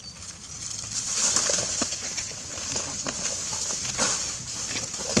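Dry fallen leaves crackling and rustling in irregular snaps, starting about a second in, over a steady high hiss.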